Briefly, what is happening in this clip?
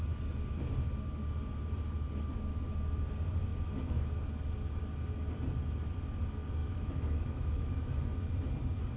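Diesel railcar running along the line, heard from inside at the front: a steady low engine drone with a constant whine over it and the rumble of wheels on rail.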